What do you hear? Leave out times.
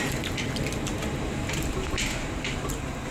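Clatter of metal cooking utensils: scattered clinks and knocks over a steady hiss.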